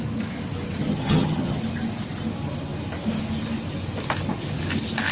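Crickets chirring steadily in the background, with a single sharp knock about a second in.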